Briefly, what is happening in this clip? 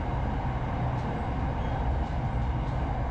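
SRT Red Line electric commuter train running along the line: a steady, even rumble of wheels on rail with a few faint clicks.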